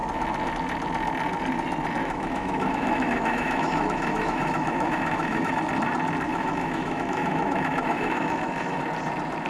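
Cinéric Ericsson 9.5mm cine projector running: its series-wound motor gives a steady whine under the fast, even clatter of the film transport mechanism. A single click comes at the very end.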